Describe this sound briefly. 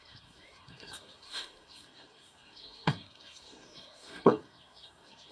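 A handful of separate sharp knocks and clatters of food preparation.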